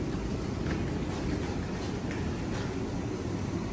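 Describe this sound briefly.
Steady low rumble of a wood-fired 2x6 Smoky Lake Corsair maple sap evaporator at work boiling down sap, with a few faint ticks.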